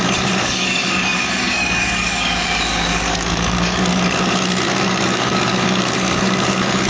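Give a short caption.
Ferguson TED20 tractor engine running steadily to drive a circular saw bench at about 1300 rpm, while logs are fed through it in several cuts one after another; the sound shifts a little as each cut goes in and finishes.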